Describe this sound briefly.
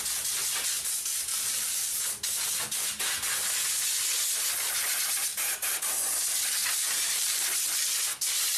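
Compressed air hissing steadily from an air duster gun on a compressor hose, blasting dust out of an open desktop computer case.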